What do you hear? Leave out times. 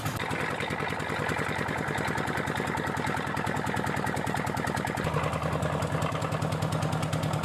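Engine driving a sugarcane crusher, running steadily with a fast, even beat.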